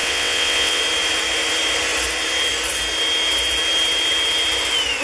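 Electric hand mixer running at a steady speed, its motor whining high over the whir of the beaters in a stainless steel bowl. Near the end it is switched off and the whine falls away as the motor winds down.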